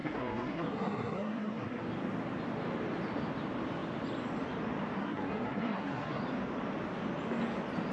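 Steady rumbling background noise with a few faint high chirps.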